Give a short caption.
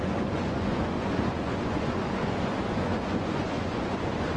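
Steady rushing of a large, powerful whitewater river in heavy rapids.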